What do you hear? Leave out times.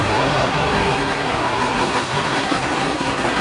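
A long freight train of hopper cars rolling steadily past, its steel wheels clattering over the rail joints.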